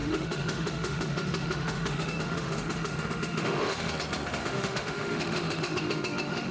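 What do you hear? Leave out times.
Small moped engine running steadily, its pitch wavering up and down as it is revved, while it drives a test of a newly fitted speedometer.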